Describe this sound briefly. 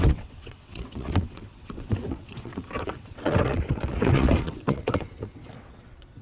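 Rummaging through a plastic wheelie bin of bagged trash: plastic bags rustling and crinkling, with bottles and cans knocking and clattering in irregular bursts.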